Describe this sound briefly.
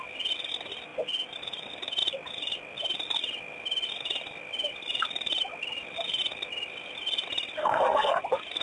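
Night chorus of insects at a waterhole, a steady high trill with a fast pulsing rhythm.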